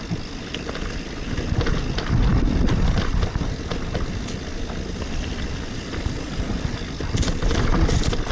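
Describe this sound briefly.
Mountain bike descending a dirt forest trail: low rumble of tyres and wind with the bike rattling and knocking over bumps.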